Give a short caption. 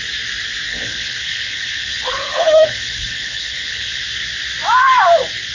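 Hill myna and white-rumped shama calling.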